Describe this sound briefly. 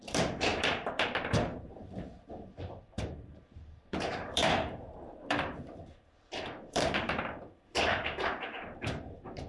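Table football in fast play: sharp knocks and clacks of the ball being struck by the figures on the rods and hitting the table, in irregular clusters.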